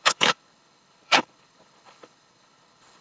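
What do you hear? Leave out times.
Scattered sharp clicks and knocks, about seven in all.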